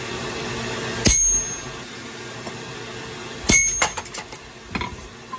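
Two hard hammer blows on a handled eye punch set into a red-hot 4140 steel hammer blank on an anvil, about two and a half seconds apart, each a sharp metallic strike with a brief ring. A few lighter clinks and knocks of steel follow.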